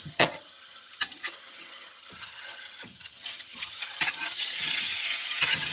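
Cubed raw pork shoulder going into a hot cast-iron skillet of onions and sizzling, the sizzle growing louder about four and a half seconds in as more meat lands in the pan. Several sharp clicks and knocks of the spatula and board against the skillet.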